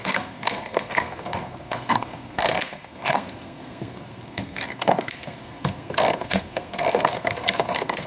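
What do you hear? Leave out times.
Flat-blade screwdriver prying the plastic power-window master switch panel out of a Buick Rendezvous door armrest: a string of irregular clicks, knocks and scrapes of metal on plastic as the retaining clips are worked loose.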